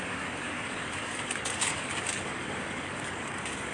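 Dry brush and twigs crackling a few times, about one and a half to two seconds in, over a steady background hiss.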